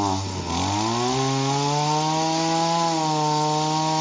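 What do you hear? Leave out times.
Mitsubishi TB26 brush cutter's small two-stroke engine running.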